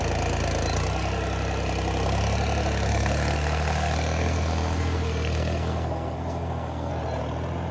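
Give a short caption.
Diesel engine of a New Holland 6510 tractor running steadily while it pulls a field implement through soil, heard close up from the operator's seat as a continuous deep drone.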